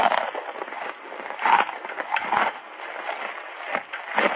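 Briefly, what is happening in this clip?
Ice chips coated in matcha and milk powder crunched between the teeth close to a clip-on microphone: a string of irregular crisp crunches.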